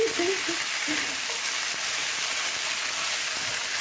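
Fried rice with rendang sizzling steadily in a hot non-stick frying pan while a spatula stirs and turns it, scraping through the rice.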